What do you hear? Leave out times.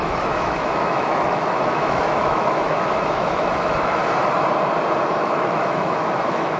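Jet engines of a taxiing airliner running steadily, a loud even roar with a faint high whine.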